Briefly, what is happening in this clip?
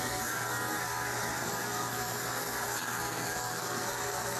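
Cordless hair clipper running steadily with an even electric hum as it trims a fade.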